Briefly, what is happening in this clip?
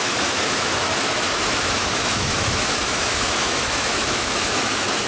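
Waterfall pouring into a rock plunge pool: a steady, unbroken rush of falling water.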